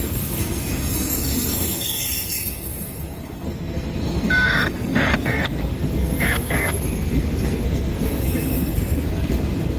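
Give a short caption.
Freight train cars rolling past on the rails: a steady, loud rumble of wheels and car bodies, with a few brief high wheel squeals and short metallic clicks along the way.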